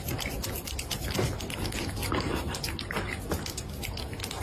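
A cat licking and chewing at a squeeze-tube lickable cat treat: a run of quick, irregular wet clicks and smacks over a faint low hum.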